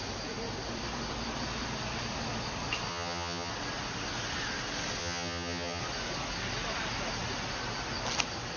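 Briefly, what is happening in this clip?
Steady background din of distant traffic, with a low engine hum and faint, indistinct voices over a thin steady high tone.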